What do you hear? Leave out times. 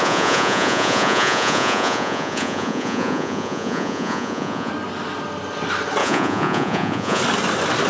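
Loud, continuous rattling and clanking of scrap metal being loaded by heavy machinery.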